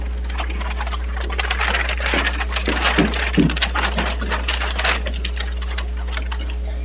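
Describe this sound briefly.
Paper building plans rustling and crackling as they are unrolled and handled, many short crackles, over a steady low electrical hum.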